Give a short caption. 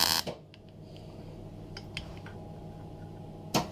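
MIG welder tack-welding steel angle-iron pieces into a brake drum puller.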